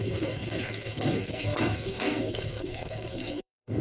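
Boiled potato cubes sizzling in hot ghee in a metal kadhai, with a steel spatula scraping and knocking against the pan about four times. The sound drops out briefly near the end.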